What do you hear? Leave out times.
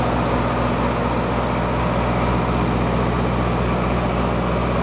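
FG Wilson 40 kW diesel generator set, its Perkins four-cylinder diesel engine running steadily at an even, unchanging speed.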